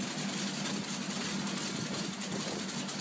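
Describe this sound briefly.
Vintage radial aircraft engine running on a test stand, a steady rapid firing beat over a hum.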